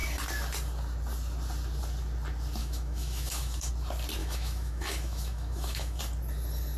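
Gloves being pulled on by hand: scattered short rustles and light snaps, over a steady low hum.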